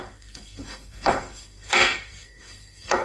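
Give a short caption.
Irregular sharp knocks and taps of a hand tool working on the steel shaft and gear housing of an old Sajo milling machine's table drive.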